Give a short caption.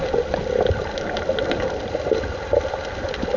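Steady hum of a small boat engine running, with water sounds underneath.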